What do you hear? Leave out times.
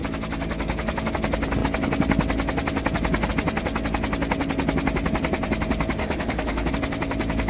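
Helicopter noise from inside the cabin.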